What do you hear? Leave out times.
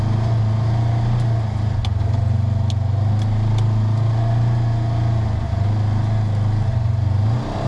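Polaris RZR 900S side-by-side's parallel-twin engine running under way on a dirt trail, heard from inside the open cab with tyre and wind noise.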